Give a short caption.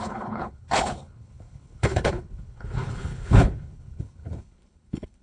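Kitchen clatter: a run of knocks and clunks from a spatula, frying pan and plastic plates, over a low rumble of handling.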